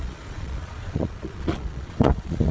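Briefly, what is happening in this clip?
Low wind rumble on the microphone.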